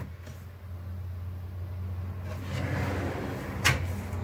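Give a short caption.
A large wardrobe drawer on partial-extension runners is pulled out and pushed back, the runners making a rolling rumble, with several sharp knocks as it meets its stops.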